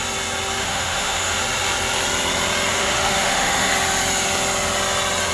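Thunder Tiger Mini Titan electric RC helicopter flying low: a steady whine of motor and rotor blades that swells slightly in the middle.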